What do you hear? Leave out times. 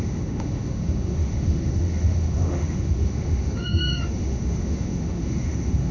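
Insects chirping in a steady, repeating pattern over a low rumble.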